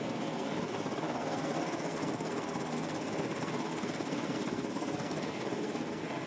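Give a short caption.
A helicopter running steadily: an unbroken engine and rotor noise with faint steady tones, holding level throughout.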